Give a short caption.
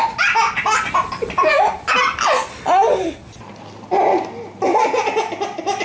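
Babies laughing hard in quick repeated bursts.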